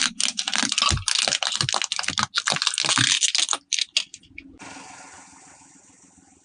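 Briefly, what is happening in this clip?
A car tyre rolling over and crushing a row of shiny striped balls on asphalt.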